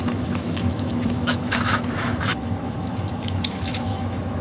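Holland Lop baby rabbits chewing a woven wicker tunnel: a scatter of small dry crunches and clicks, busiest about one and a half seconds in and again near the end.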